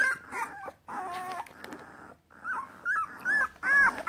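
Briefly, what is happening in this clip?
Young cocker spaniel puppies squealing and whimpering.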